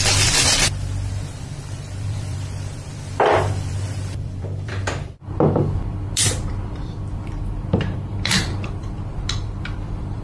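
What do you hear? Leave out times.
Dried seaweed flakes crumbled and sprinkled over noodles in a frying pan: a dry, crackly rustle in short bursts over a low hum.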